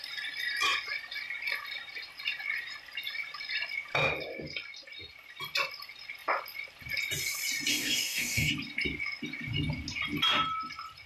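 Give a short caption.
Striploin steaks sizzling in hot oil in a frying pan: a steady hiss broken by many irregular crackles and pops of spitting fat.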